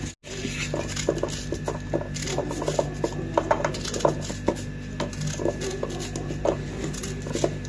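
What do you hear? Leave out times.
Raw onion being cut by hand with a small knife, in quick irregular crisp snips, with small diced pieces dropping into a metal pan.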